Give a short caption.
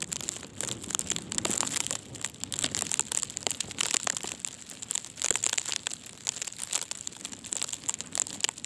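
Wind-driven sleet and snow pelting the phone, heard as a dense, irregular crackle of ticks on the microphone.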